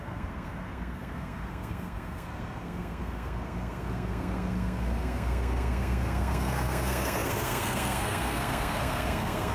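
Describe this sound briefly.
Street traffic.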